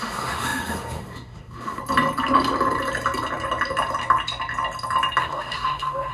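Water dripping and trickling in a sink drain. It starts suddenly, and a steady high tone comes in about one and a half seconds in.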